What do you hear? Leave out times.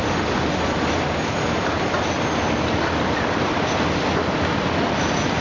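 Komatsu PC228 hydraulic excavator working in broken rock: a steady, loud diesel engine and machinery rumble mixed with the clatter and scrape of rocks under the bucket, with a few sharper knocks.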